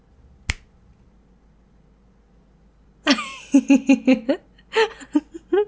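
A single sharp finger snap about a second in, the hypnotic trigger cue. After a quiet stretch, a woman giggles in short bursts from about three seconds in.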